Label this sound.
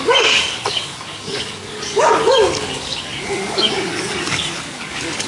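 dog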